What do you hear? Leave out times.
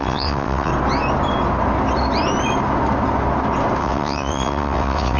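European goldfinches and other small cage birds chirping, with many short, quick call notes.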